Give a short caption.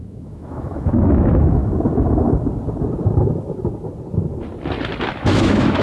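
Thunder.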